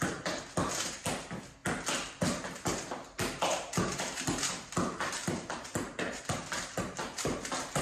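A football kept up with the feet and knees, each touch a dull knock in a steady rhythm of about two to three a second.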